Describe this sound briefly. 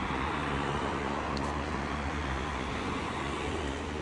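Street traffic.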